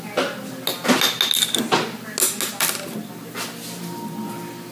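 Paintbrush clattering against a small glass bottle and the hard surface under it: a quick run of sharp knocks and clinks, a few ringing briefly, between about one and three seconds in.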